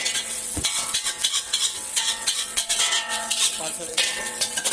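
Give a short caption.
A metal spatula scrapes, tosses and clanks against a large wok of egg fried rice, over a steady sizzle.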